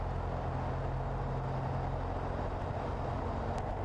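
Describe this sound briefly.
Honda Crosstourer motorcycle cruising at steady motorway speed: a continuous low V4 engine drone under steady wind and road rush, heard from on the bike.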